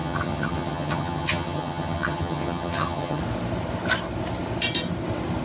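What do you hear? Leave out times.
A silicone slotted spoon stirring shrimp and mussels in an enamelled pot, with irregular scrapes and light knocks against the pot, over a steady low hum.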